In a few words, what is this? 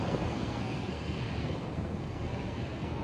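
ocean waves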